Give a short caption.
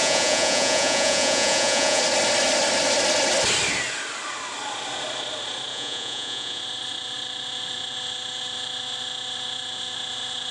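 Homebuilt turbojet made from a turbocharger, burning propane, running loudly with a leaf blower forcing air into its compressor.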